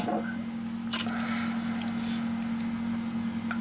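A small handheld flashlight being handled and switched: a knock just after the start, then a sharp click about a second in and a few faint ticks, over a steady low hum.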